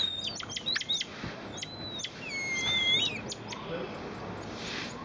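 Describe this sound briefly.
Emperor tamarins calling.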